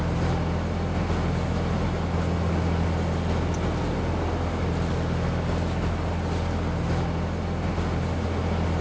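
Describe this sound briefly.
Motorboat engine running at a steady pace: an even low drone that holds without change.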